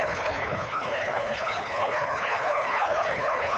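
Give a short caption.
Many dogs barking and yelping at once, a dense, continuous chorus of overlapping calls.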